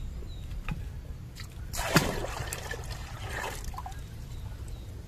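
Water trickling and splashing, with a louder stretch of splashing about one and a half seconds in that lasts about two seconds.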